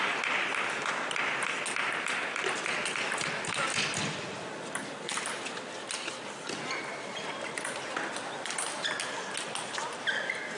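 Table tennis rally: the celluloid ball clicking off the rackets and the table in quick alternation, about three or four hits a second, until the rally ends about three and a half seconds in; after that only a few scattered clicks. Voices murmur in the hall behind.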